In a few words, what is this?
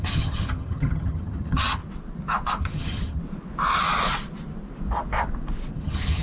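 pencil writing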